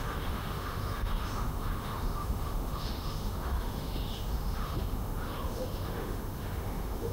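Small birds chirping repeatedly over a low, steady outdoor rumble, with a brief thump about a second in.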